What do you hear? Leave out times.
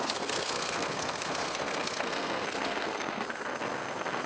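Stampe SV4B biplane's four-cylinder de Havilland Gipsy Major engine idling steadily on the ground, just after starting, with the rush of the propeller wash.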